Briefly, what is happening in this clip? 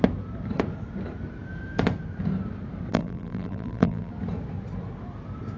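Aerial fireworks bursting.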